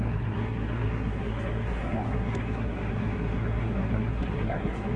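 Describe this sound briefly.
A research boat's engine running steadily, a low even drone with a constant pitch.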